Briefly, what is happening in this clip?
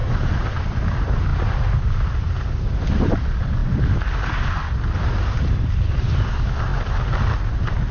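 Wind buffeting the microphone on a ski run downhill, a heavy steady rumble, with the hiss of skis on snow swelling and fading over it.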